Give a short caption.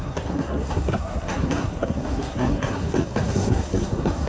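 White Pass & Yukon Route narrow-gauge train cars running on the rails: steady rumble and rattling wheel clatter.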